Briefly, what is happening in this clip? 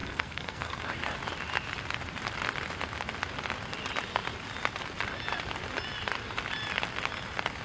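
Light drizzle falling: a faint, steady hiss of rain with many small drop ticks.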